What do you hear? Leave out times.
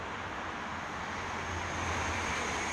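InterCity 125 High Speed Train, with a Class 43 diesel power car at each end, passing at speed.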